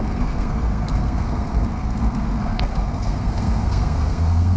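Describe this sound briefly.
Street traffic heard from a moving bicycle over a steady low rumble.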